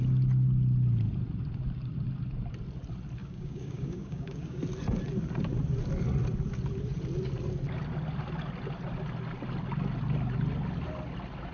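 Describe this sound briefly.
Scale RC crawler's 550 brushed electric motor and gear drivetrain whining as it drives, the low hum swelling and easing off several times as the throttle comes and goes.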